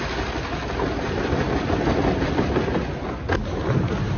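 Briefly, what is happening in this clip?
Sorghum seed pouring from a 25 kg sack into the hopper of a Sulky seed drill.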